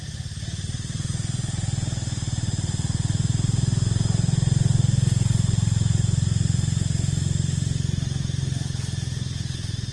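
Engine of a passing motor vehicle, a low pulsing drone that grows louder over a few seconds and then fades away, over a steady high hiss.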